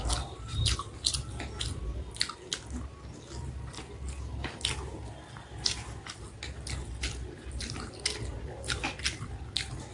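A person chewing chicken hakka noodles close to the microphone, with many short irregular clicking mouth sounds, several a second. A low steady rumble runs underneath.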